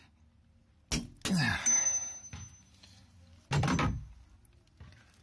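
A large nut on a Velvet Drive 71C marine transmission being tightened hard with a long socket wrench: a sharp metallic click about a second in with a brief high ring after it, and two strained grunts of effort, the second about four seconds in.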